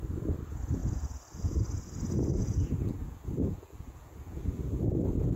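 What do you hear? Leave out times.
Wind buffeting the microphone outdoors.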